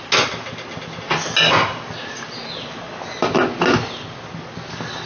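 Aluminium pressure cooker lid clanking against the pot as it is set on and closed: sharp metal knocks in three groups, one just after the start, a pair about one and a half seconds in, and a quick cluster near four seconds.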